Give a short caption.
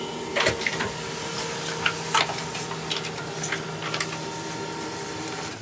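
Home all-in-one printer running a job.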